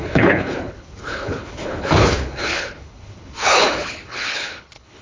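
Thuds of a person doing burpees on a stone floor: feet landing from the jump and hands and body dropping to the floor for the push-up pumps, with a few hard breaths between the knocks.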